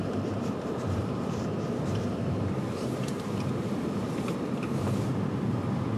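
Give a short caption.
Car driving across a snow-covered lot, heard from inside the cabin: a steady low rumble of engine and tyres.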